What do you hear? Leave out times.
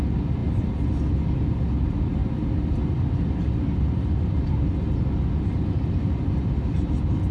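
Steady, loud low rumble of jet engine and airflow noise inside an Airbus A320's cabin during the climb after takeoff, with a faint steady hum running through it.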